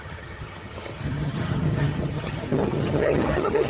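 Plastic sled sliding down snow, a scraping rush that builds from about a second in. Near the end a person's voice cries out over it.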